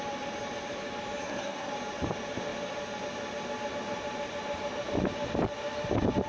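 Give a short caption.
Urban electric tourist train's drive motor running with a steady two-note whine over road and rolling noise.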